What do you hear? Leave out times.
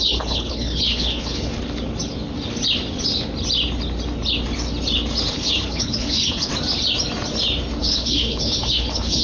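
Small birds chirping.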